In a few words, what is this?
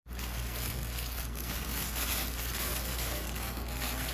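plastic bag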